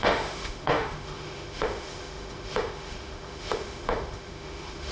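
Kitchen knife cutting a lemon on a cutting board: about seven sharp knocks of the blade on the board, roughly one a second, the first two loudest.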